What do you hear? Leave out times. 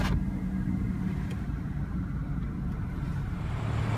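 Electric soft top of a BMW M235i Convertible finishing its closing cycle.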